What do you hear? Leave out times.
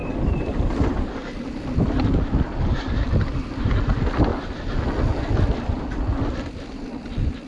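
Mountain bike rolling fast down a dirt and gravel trail: tyres crunching and rumbling over the ground, with frequent short knocks and rattles from the bike over bumps, and wind buffeting the camera microphone.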